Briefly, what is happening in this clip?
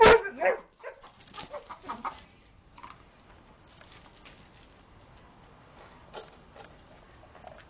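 Basset hound barking at a hen that is going after her food: several loud barks spread out, with shorter, quieter yips between them.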